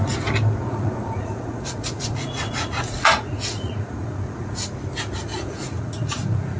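Knife cutting the crusts off a slice of white sandwich bread on a plastic cutting board: faint scraping strokes, with one sharper click about three seconds in, over a low steady hum.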